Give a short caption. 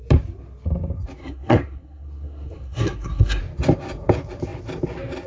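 A hand mixing crinkle-cut potato fries into wet batter in a plastic bowl, with rustling handling noise and a string of sharp knocks.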